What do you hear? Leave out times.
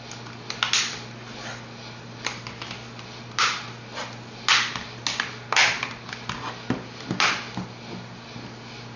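Plastic back cover of a 7-inch tablet being pressed onto its frame, its clips snapping shut one after another around the edge.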